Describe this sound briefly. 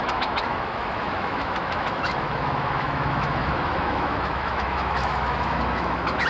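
Lorikeets and other parrots giving many short, sharp calls and chattering, over a steady low rumble.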